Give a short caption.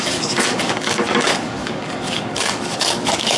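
Kitchen scissors snipping through plastic meat packaging, and the plastic crinkling and crackling as it is pulled apart by hand: a dense, irregular run of small crackles.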